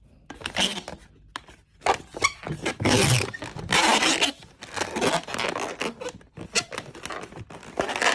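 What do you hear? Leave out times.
Inflated latex modelling balloons being twisted, bent and squeezed by hand.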